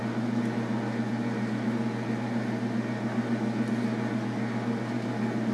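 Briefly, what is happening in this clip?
Metal lathe running steadily with its spindle at a slow 70 RPM, a constant machine hum with a low drone, while a grooving insert slowly parts the turned steel valve off its rod stock at a very fine feed.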